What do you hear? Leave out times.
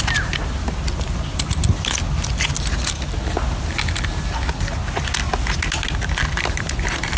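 Small plastic toy auto rickshaw parts clicking and tapping as they are handled and pressed together, the body being fitted onto its wheeled chassis.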